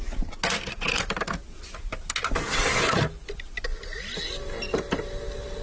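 Reel-to-reel tape recorder mechanism: a run of sharp clicks and knocks as its controls are worked, then a short motor whir about two and a half seconds in that drops in pitch as it winds down. A steady low hum follows near the end.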